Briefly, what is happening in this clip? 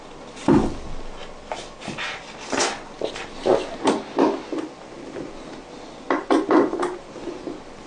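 Scattered clicks and knocks of a plastic LED projector housing and its wire connectors being handled and pushed together.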